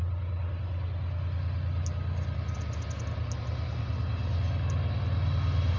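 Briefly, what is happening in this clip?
Class 68 diesel locomotive's Caterpillar V16 engine working under power, a steady low drone that grows steadily louder as the train passes close by. A few faint high-pitched ticks sound over it.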